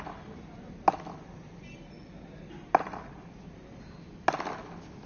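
Cricket bat tapped on a concrete pitch while the batsman waits for the delivery: four sharp wooden knocks, unevenly spaced, each with a short ring.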